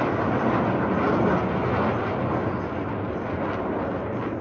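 Military jet aircraft flying past, its engine noise swelling about one and a half seconds in and then slowly fading.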